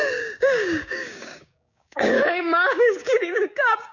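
A woman sobbing and wailing: two falling, drawn-out cries in the first second or so, a sudden break, then a longer run of shaky, quavering sobs.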